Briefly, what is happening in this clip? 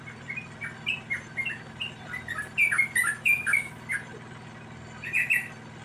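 Yellow-vented bulbuls (trucukan) calling.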